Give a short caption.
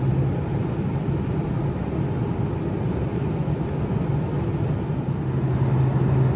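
Cabin noise of a Cessna Citation Sovereign climbing after takeoff: a steady rush of airflow over a low drone from its two Pratt & Whitney Canada PW306C turbofans.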